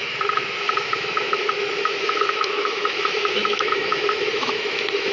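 Outdoor ambience of insects: a fast, even ticking, several ticks a second, over a steady hiss and a steady drone.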